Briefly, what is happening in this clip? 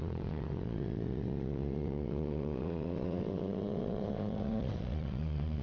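Sport motorcycle engine idling.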